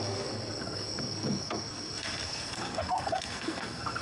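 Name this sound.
crickets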